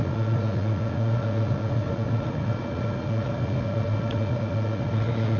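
Steady low mains hum with a faint, constant higher tone above it, unchanging throughout.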